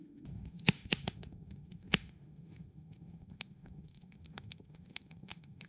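Wood campfire crackling and popping, with a few loud sharp pops about a second and two seconds in, then lighter scattered crackles.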